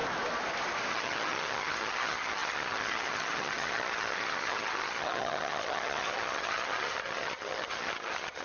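Audience applauding, a dense steady clapping that grows patchier in the last few seconds.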